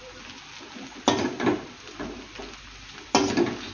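Steel spoon stirring spiral pasta and masala in a metal kadai, scraping and knocking against the pan, loudest twice, about a second in and again past three seconds. A faint steady sizzle of frying runs underneath.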